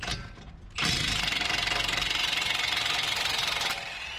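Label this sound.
impact wrench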